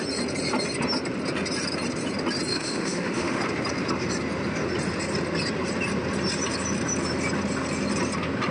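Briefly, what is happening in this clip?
Tata Hitachi ZAXIS 220LC crawler excavator working close up: steady diesel engine and hydraulic noise, with frequent metallic clanks and rattles.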